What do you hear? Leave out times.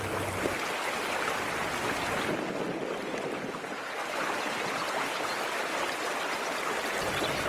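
Shallow mountain stream running over flat rock ledges: a steady babble and trickle of water.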